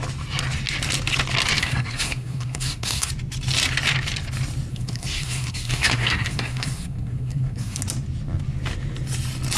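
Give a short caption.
Thin paper rustling and crinkling in repeated short bursts as pages are handled and turned.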